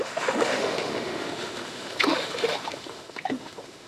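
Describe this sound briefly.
Hooked trout thrashing and splashing at the water's surface in repeated bouts.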